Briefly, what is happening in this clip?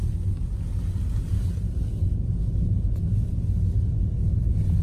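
Steady low rumble of a car driving, heard from inside the moving car.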